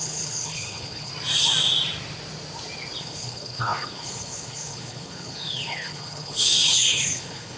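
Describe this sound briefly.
Outdoor nature ambience: a steady high insect drone.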